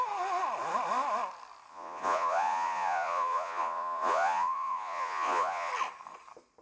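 Pneumatic angle die grinder with a sanding disc whining as a small door-lock part is pressed against it, its pitch sagging under load and rising again as it frees up. Twice the trigger is let off and the tool spins down to near silence, about a second in and again near the end, then starts back up with a rising whine.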